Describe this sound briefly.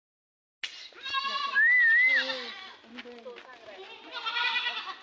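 A pen of young goat bucks bleating, one wavering cry after another from different animals throughout.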